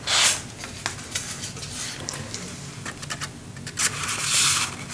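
Paper tags being handled: a short paper rustle about half a second in, a few faint ticks, and a longer paper swish near the end.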